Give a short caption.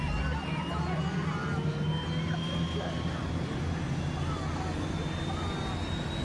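Film sound mix from inside a moving car: a steady engine drone under agitated, panicked voices, with a thin high tone rising slowly in pitch throughout.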